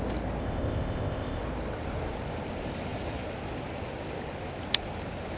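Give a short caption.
Shallow creek water running over rocks, a steady rushing noise.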